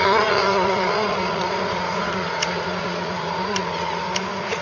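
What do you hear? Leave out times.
Radio-controlled model speed boat's small engine running flat out with a steady buzz that fades gradually as the boat runs away across the pond.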